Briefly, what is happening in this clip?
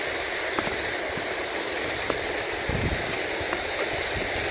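Steady rush of a mountain stream.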